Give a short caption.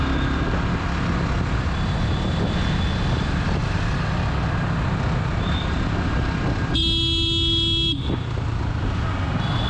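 Road traffic heard from a moving motorcycle: engine and road noise running steadily.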